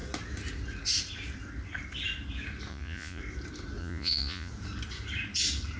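Cats and kittens eating raw chicken off a plate: short, wet chewing and smacking sounds scattered through, with a few brief high chirps, over a steady low rumble.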